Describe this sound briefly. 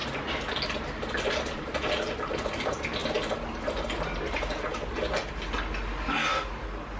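Two people gulping water from plastic bottles: steady swallowing and gulping with small clicks and bottle crinkles.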